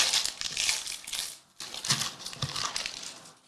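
Foil wrapper of a 2021-22 Panini Mosaic Fast Break card pack crinkling as it is torn and peeled open by hand. The rustling comes in two stretches and dies away near the end.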